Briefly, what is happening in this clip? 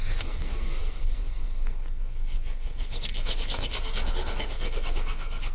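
Cardstock pieces rustling and tapping as they are handled and pressed down.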